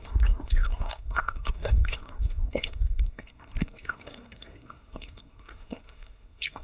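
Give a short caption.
Close-miked chewing and biting of candy, a run of irregular clicks with a few heavier, duller bites.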